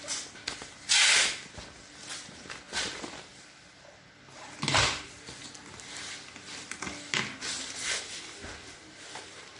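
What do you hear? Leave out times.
Thin vinyl of a deflated Intex inflatable being handled and unfolded.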